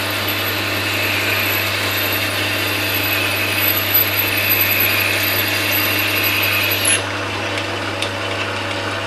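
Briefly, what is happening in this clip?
Sieg C6 metal lathe running while a twist drill in the tailstock chuck is fed into aluminium bar stock, opening the hole out wide enough for a boring bar.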